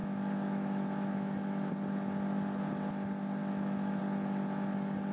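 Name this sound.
hum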